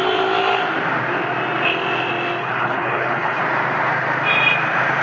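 Motorcycle engine running steadily while riding through city traffic, with road and wind noise and other vehicles around; a short high tone about four seconds in.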